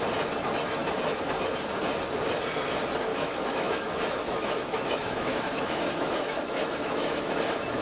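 V-KOC electric wire stripping machine running, its 2.2 kW motor and gear-driven rollers making a steady, dense mechanical rattle that holds an even level throughout.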